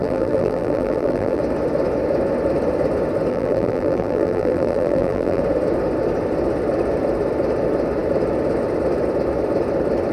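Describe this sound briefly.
Diesel locomotive engine idling steadily with an even knocking beat.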